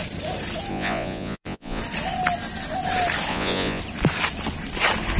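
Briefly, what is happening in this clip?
Rooster crowing over a steady, high-pitched insect trill, with a few sharp clicks.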